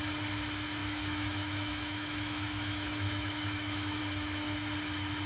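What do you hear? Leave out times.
Two 4.5 kW air-cooled spindles of a double-head CNC router running together while their bits engrave, a steady high-pitched whine over a rushing hiss.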